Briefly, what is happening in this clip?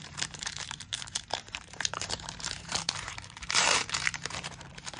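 A Magic: The Gathering booster pack's foil wrapper being torn open and crinkled in the hands: a run of crackles and clicks.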